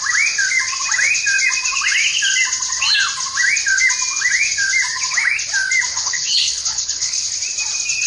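Tropical forest ambience: birds whistling and warbling in quick, varied calls over a steady, high-pitched buzz.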